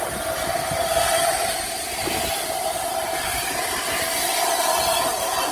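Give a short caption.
Steam train on the move.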